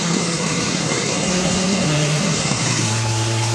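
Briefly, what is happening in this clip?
Duramax turbo-diesel V8 in a GMC Sierra on a chassis dyno: first the engine and rollers wind down after a full-throttle pull, pitch falling.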